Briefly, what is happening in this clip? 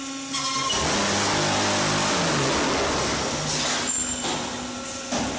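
Concrete block making machine (VPS 2000 GT/A) running on a test cycle.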